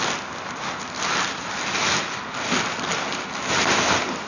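Black plastic bag rustling and crinkling as a shoebox is pulled out of it, with a louder crackle about four seconds in.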